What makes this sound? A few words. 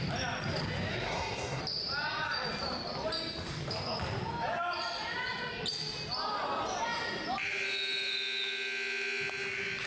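buzzer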